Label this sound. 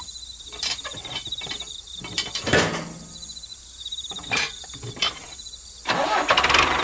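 tractor engine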